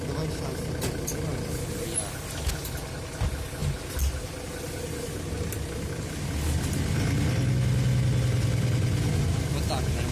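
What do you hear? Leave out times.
Mercedes-Benz O530 Citaro city bus heard from inside the cabin while driving, a steady engine and drivetrain hum.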